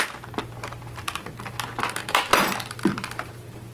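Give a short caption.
Snips cutting through a hard clear plastic blister pack: a long series of sharp snaps and clicks.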